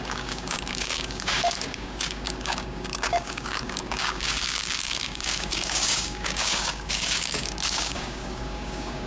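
Plastic packaging crinkling and rustling as zip bags of soft-plastic fishing baits and a blister pack of jigs are handled, scanned and stuffed into a plastic shopping bag; the crinkling stops near the end. Two short barcode-scanner beeps come about one and a half and three seconds in.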